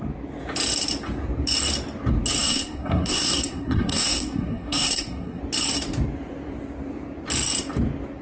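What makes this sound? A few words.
ratchet wrench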